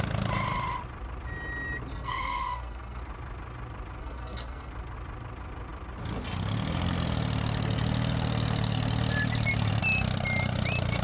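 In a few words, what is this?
tractor engine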